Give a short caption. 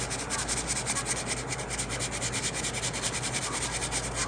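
Staedtler coloured pencil shading on paper in quick, even back-and-forth strokes: a faint, rapid scratching.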